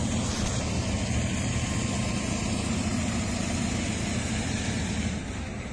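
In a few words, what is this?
bulldozer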